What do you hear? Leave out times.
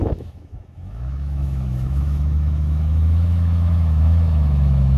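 Jeep Cherokee XJ driving through snow.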